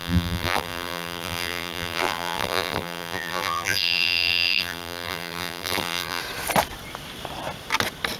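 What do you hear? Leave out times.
Plastic milk-jug planters being handled close up, giving scattered clicks and crinkles.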